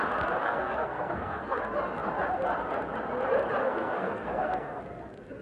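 Studio audience laughing at a gag in a 1940s radio comedy broadcast: one long laugh that swells at once and dies away near the end.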